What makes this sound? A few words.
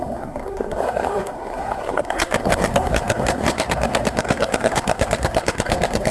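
paintball gun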